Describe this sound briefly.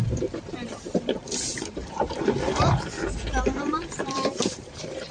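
Jeep Wrangler's V6 engine running at low revs as the Jeep crawls over a rough, rutted trail, heard from inside the cabin, with intermittent low rumble and scattered knocks and creaks from the body and suspension.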